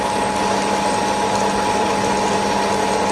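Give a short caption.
Milling machine running steadily with the cutter fed down into the work, milling a taper: an even machine hum with a low and a higher steady tone that does not change.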